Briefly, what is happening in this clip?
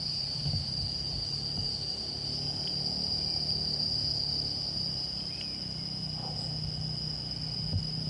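Insects droning in a steady, high-pitched, unbroken chorus, over a low rumble.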